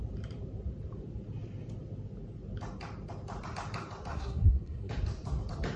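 Light clicks and taps of hands handling an aluminium smartphone video cage with a phone in it, with a slightly louder knock about three-quarters of the way through.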